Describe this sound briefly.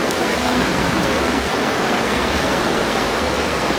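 Steady rushing noise of an indoor swimming pool hall, water-like and even, with swimmers in the water.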